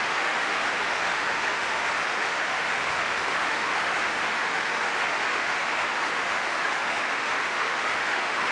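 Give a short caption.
A large crowd applauding, a dense steady wash of clapping.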